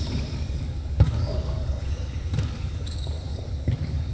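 Volleyball in play on an indoor court: the ball is struck several times, the sharpest hit about a second in, with short high squeaks over a steady hall din.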